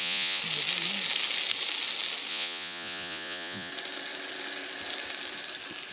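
Sausages sizzling on a hot grill plate: a steady frying hiss that drops noticeably in level about two and a half seconds in, then carries on quieter.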